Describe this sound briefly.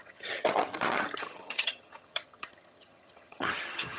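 Wooden and plastic toy train pieces being handled and fitted together: scattered sharp clicks and knocks with brief rustling scuffles in between.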